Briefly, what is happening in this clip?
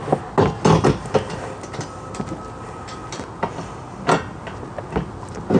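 Irregular light clicks and knocks of a bolt and washer being turned by hand through the slot of a metal MOLLE panel into its mounting point.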